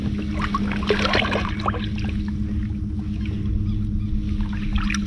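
Water lapping and splashing close to the microphone as a peacock bass is held in the lake water for release, with small scattered splashes over a steady low hum.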